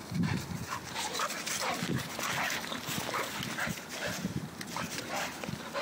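Two dogs, an Alapaha bulldog and a blue Staffordshire bull terrier, play fighting: irregular panting, with a few short low sounds about half a second and two seconds in.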